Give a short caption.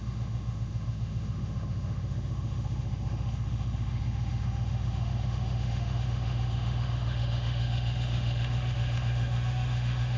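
Dodge Challenger's engine idling steadily, its exhaust giving a rapid, even pulse.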